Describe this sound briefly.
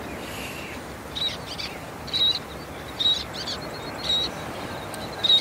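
Birds calling.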